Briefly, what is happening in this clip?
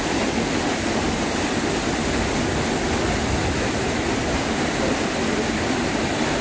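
Steady rushing of a waterfall pouring into a rock-walled pool.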